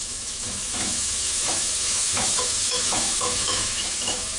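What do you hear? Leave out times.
Sliced onions, green chillies and mint leaves sizzling in oil in a pressure cooker while a flat metal spatula stirs them, with many sharp scrapes and clicks of the spatula against the pot.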